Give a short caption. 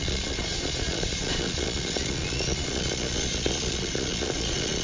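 High-speed air-turbine dental handpiece running with a steady high-pitched whine and hiss as its bur cuts into a plastic typodont tooth.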